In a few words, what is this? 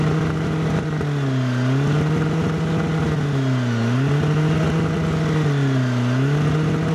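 race car engine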